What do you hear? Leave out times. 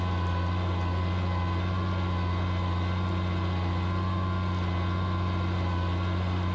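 Oliver 77 tractor's six-cylinder engine running at a steady, unchanging speed under the load of pulling a plow through the soil.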